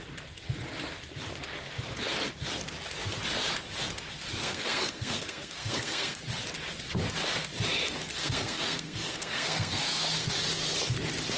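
Soft footsteps of a person walking on carpet tiles, faint low thuds about every half second, with rustling hiss between them and one sharper click about seven seconds in.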